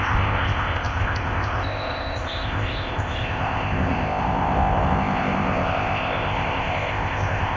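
Steady outdoor rush of background noise with a low hum beneath it, and a quick run of faint, high bird chirps about a half to three seconds in.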